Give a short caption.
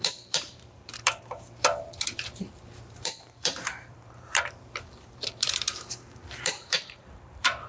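Torque wrench and socket on the wheel's lug bolts, tightened to 100 ft-lb.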